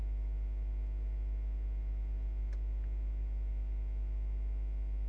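Steady electrical mains hum: a strong low hum with a buzzy stack of evenly spaced overtones above it. One faint click about two and a half seconds in.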